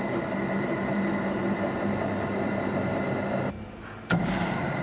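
Car lift's electric pump motor running with a steady hum as it raises the car. It stops a little before four seconds in and starts again with a sharp click about half a second later.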